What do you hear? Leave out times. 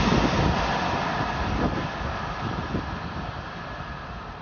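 Electric freight train hauled by an E494 locomotive passing close at speed.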